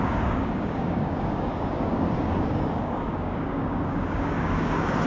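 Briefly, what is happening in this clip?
Street traffic ambience: road vehicles passing by, their tyre and engine noise swelling and fading several times over a steady low hum.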